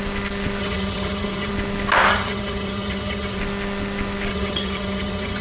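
Fingers pressing dough down into a bowl: a few light clicks and one sharp knock against the bowl about two seconds in, over a steady electrical hum.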